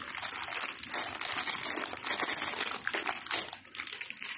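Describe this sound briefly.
Plastic instant-noodle packets crinkling loudly in long rustling stretches as they are handled, opened and emptied into the pot.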